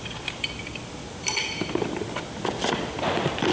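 Small plastic and metal laser accessories being handled and set into the foam pockets of a hard plastic carrying case: a few light clicks and taps, then a louder knock near the end.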